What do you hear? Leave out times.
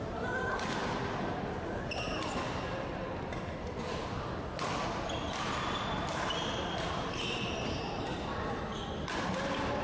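Badminton rally on an indoor gym court: repeated sharp racket hits on the shuttlecock and short squeaks of court shoes on the wooden floor, echoing in the large hall, with voices chattering in the background.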